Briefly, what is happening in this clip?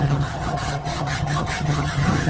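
Tissue-covered fingertip rubbing black pencil shavings into drawing paper in small circles: a faint, repeated swishing.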